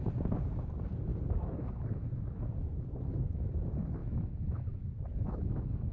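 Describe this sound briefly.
Wind buffeting a body-mounted action camera's microphone while skiing downhill at speed, a loud steady rumble, with skis scraping and chattering over choppy, cut-up snow.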